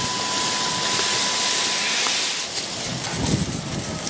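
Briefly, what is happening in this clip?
Freshly cut leafy tree branches rustling and crackling as they are dragged over a wooden fence and handled.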